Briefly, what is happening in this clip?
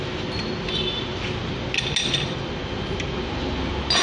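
Metal clinks on a large four-jaw lathe chuck as the jaws are set on a steel bar.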